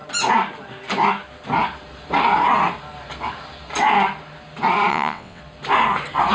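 Wire Fox Terrier puppy growling in about ten short bursts while playing with a toy.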